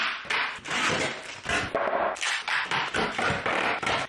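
Packing being pulled out of a cardboard box: styrofoam inserts scraping and knocking against the cardboard, with plastic wrap rustling, in a quick irregular run of rustles and knocks.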